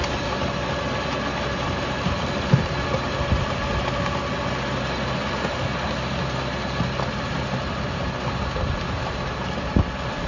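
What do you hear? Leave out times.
Farm tractor engine running steadily as it pulls a four-row drip-tape injector toolbar through the soil, with a few short sharp knocks.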